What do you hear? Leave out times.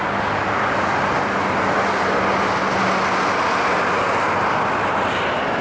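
Twin turbofan engines of a Boeing 737 airliner at takeoff thrust: a loud, steady jet roar through the takeoff roll, lift-off and climb-out.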